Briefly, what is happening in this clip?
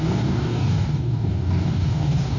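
Several full-size demolition derby cars' engines running at once: a steady low rumble, with engines revving up in pitch over it.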